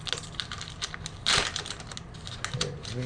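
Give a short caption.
Foil trading-card booster-pack wrapper being torn open and crinkled by hand: an uneven run of sharp crackles and rips.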